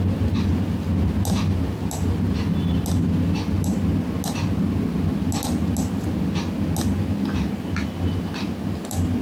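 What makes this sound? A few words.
computer mouse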